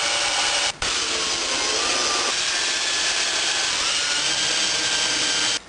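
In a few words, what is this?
drill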